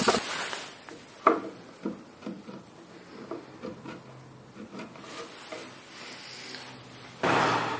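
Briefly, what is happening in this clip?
Hand sanding of Baltic birch plywood edges.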